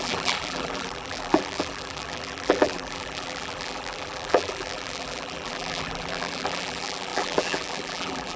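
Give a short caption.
Irregular light knocks and clacks as kiln shelf boards and refractory posts are set down while unfired earthenware pots are stacked for firing, over a steady background hiss of factory noise.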